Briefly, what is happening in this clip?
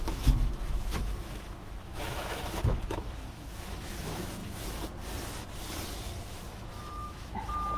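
Gloved hand wiping down surfaces inside a truck cab with a paper wipe: rubbing and rustling with scattered light knocks.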